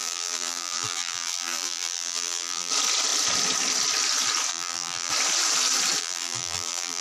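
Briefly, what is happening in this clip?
Fish pieces coated in spiced gram-flour batter deep-frying in hot ghee.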